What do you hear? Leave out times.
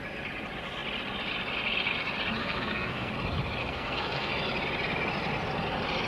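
A Peak-type diesel locomotive's Sulzer engine working hard as it approaches with a train, its sound growing steadily louder.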